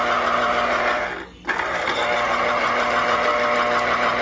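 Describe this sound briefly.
Electric citrus juicer's motor running steadily as an orange half is pressed down onto its spinning reamer cone.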